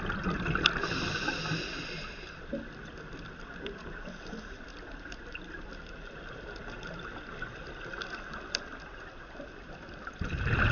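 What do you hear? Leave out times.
Underwater breathing through a scuba regulator.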